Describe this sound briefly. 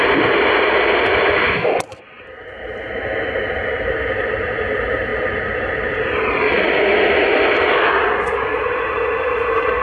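CB radio receiver in upper sideband hissing static through its external speaker, with no station coming through clearly: empty band noise, which the operator puts down to propagation dropping off. The hiss changes abruptly a few times.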